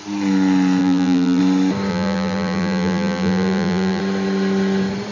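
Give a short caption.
Makita 4327 corded jigsaw running and cutting a curve through a wooden tabletop.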